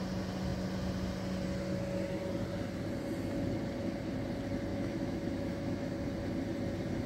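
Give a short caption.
Steady machine-like hum with a hiss, as from a fan or appliance running.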